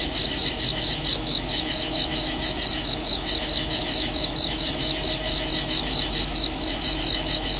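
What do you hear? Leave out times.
Night insects, crickets among them, calling steadily in a dense chorus.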